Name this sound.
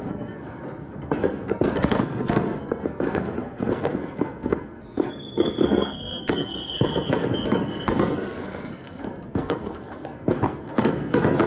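fireworks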